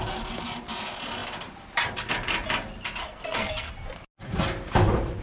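A quick run of rattling clicks and knocks from a corrugated metal sheet door being moved, starting about one and a half seconds in, with a harder knock near the end.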